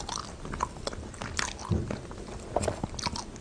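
A person chewing food close to the microphone, with a string of small wet mouth clicks and smacks.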